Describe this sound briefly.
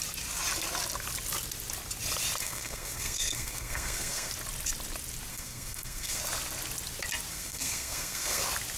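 A hand mixing fish pieces in a metal bowl of thick chili, turmeric and rice-flour marinade: irregular wet squelching and slapping of the coated fish against the bowl.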